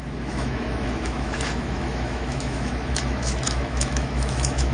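Low steady mechanical rumble, with a few faint light clicks of trading cards being handled and set down.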